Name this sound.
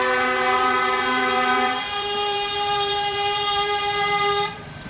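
truck horn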